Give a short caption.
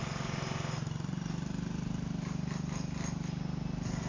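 A motor engine droning steadily, its pitch shifting up and down a few times.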